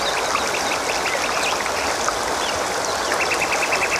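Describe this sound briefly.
Shallow water gurgling and flowing steadily.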